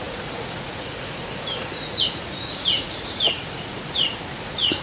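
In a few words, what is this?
bird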